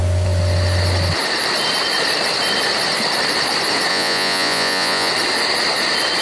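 Insects chirping: a very high pulse repeating about five or six times a second over a steady high-pitched buzz. A low hum cuts off about a second in.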